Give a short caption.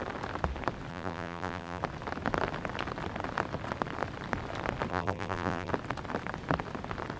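Steady rain falling, with many individual drops striking close by.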